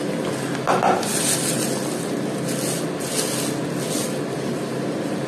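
Two quick clinks of a small metal measuring spoon against a container while spooning out spice powder, followed by a few faint scrapes.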